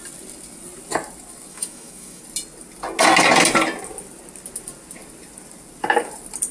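Metal kitchenware clattering as fried corn is tipped from an aluminium pot onto a steel plate: a few light clicks, then a louder metal-on-metal clatter a little after three seconds in and a shorter one near the end.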